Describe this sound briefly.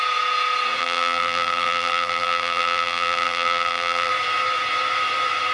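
Bench-top milling machine running, its spindle motor giving a steady whine while an end mill cuts into a round metal workpiece to widen a slot, the table fed by hand.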